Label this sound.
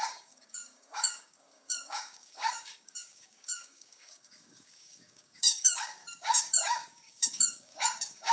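dog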